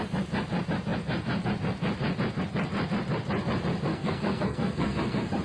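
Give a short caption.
Steam locomotive sound on a model railway: steady rhythmic chuffing throughout.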